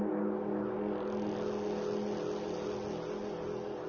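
A steady low drone of several held tones. About a second in, a soft hiss joins above it.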